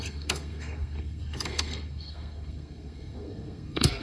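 A few faint metallic clicks of a spanner on nuts and linkage in a tank's brake housing: one about half a second in and two close together past a second and a half, over a low steady hum.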